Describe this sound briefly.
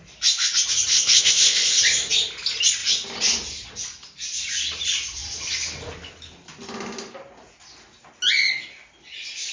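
Many caged small birds, budgerigars among them, chattering and chirping without a break.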